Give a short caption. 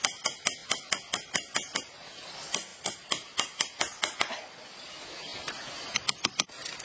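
Machete blows on green bamboo.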